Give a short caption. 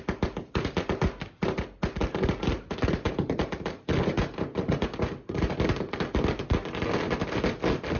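A long string of firecrackers going off in rapid, continuous bangs.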